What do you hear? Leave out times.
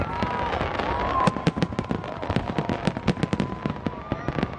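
Fireworks display going off in rapid succession: many sharp bangs and crackles, with long whistling tones gliding up and down over them.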